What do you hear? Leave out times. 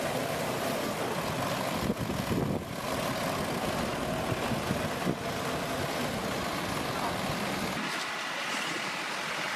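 Farm tractors' diesel engines running steadily under load in a tug of war, under a dense rushing noise.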